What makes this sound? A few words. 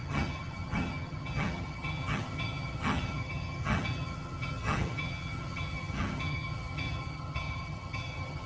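steam locomotive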